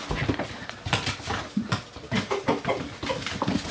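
Rottweiler puppies' claws clicking and scuffing irregularly on a tile floor as they scramble about.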